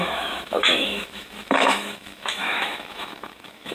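Board-game frame pieces knocking and clicking as they are pushed together at the corners, with two sharp snaps: one a little under a second in, and a louder one just under two seconds in.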